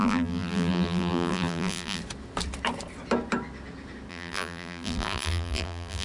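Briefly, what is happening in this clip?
Steel knife blade handled on a wooden workbench: scattered light clicks and taps of metal.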